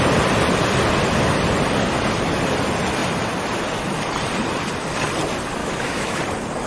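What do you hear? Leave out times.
Small waves breaking and washing up a sandy shore.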